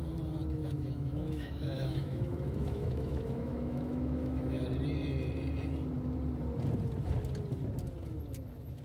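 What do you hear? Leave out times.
Car driving slowly through a town street, heard from inside: a steady low engine and road rumble, with slow rising and falling tones above it.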